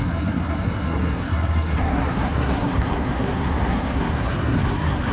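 Steady rush of an outdoor fountain's water pouring over its basin rim, with a low rumble of wind on the microphone.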